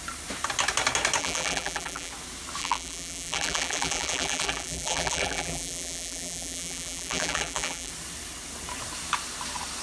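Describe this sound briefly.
Plastic garlic crusher worked by hand over a stainless pan of onions, giving four short bursts of rapid clicking.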